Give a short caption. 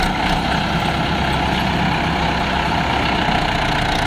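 Swaraj tractor diesel engines running steadily under load, hauling a fully loaded trolley through deep mud.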